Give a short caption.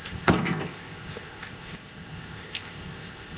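Gas stove burner burning under a pot of water, a steady low rumble.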